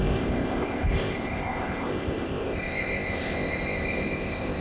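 Hong Kong double-decker electric tram running on street rails, heard from the upper deck: a steady rumble with two knocks in the first second, and a thin high squeal from the running gear that starts about half a second in and shifts slightly in pitch past halfway.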